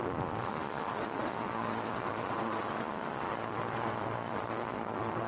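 Subway train standing at the platform with its doors open: a steady low hum from the train under a constant wash of station noise, with passengers getting off and on.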